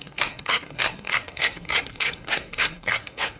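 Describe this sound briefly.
Hand-twisted pepper mill grinding peppercorns.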